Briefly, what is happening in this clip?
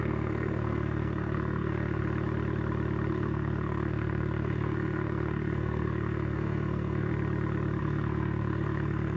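2014 Fiat 500L's 1.4-litre turbocharged four-cylinder idling steadily at the tailpipe through a straight-piped exhaust, with both the rear muffler and the centre resonator removed.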